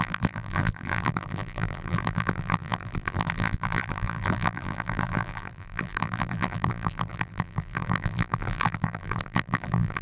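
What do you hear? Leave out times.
Mountain bike riding fast over a bumpy dirt singletrack: continuous tyre rumble with constant irregular rattling and knocking as the bike bounces over the ground.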